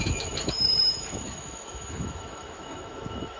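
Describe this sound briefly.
Freight train wagons rolling past, with a steady rumble and irregular knocks from the wheels and several thin, steady high squealing tones from the wheels.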